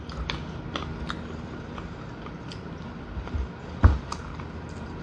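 Chewing and biting on a mouthful of spinach salad, with scattered soft clicks of a fork picking at the plate and one louder knock about four seconds in.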